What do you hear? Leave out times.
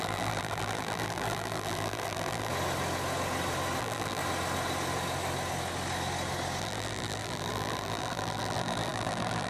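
Case IH Magnum 305 tractor's six-cylinder diesel idling steadily.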